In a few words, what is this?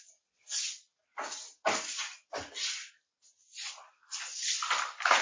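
broom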